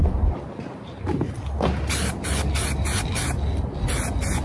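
Aerosol spray-paint can spraying a top coat onto an engine valve cover in short squirts. After a single click about one and a half seconds in, five quick bursts follow, then three more after a brief pause.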